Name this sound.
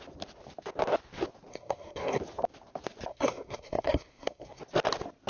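vinyl plank flooring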